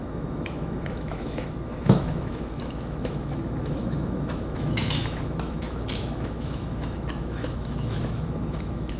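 Chewing of green-lipped mussel meat, with many small clicks throughout and one sharp knock about two seconds in.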